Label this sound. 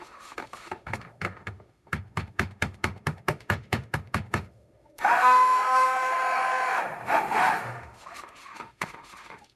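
stick blender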